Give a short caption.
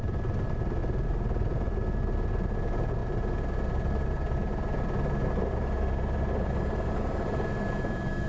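AS350 A-Star helicopter heard from inside the cabin as it comes in to land: a steady low rotor rumble under a thin, steady turbine whine.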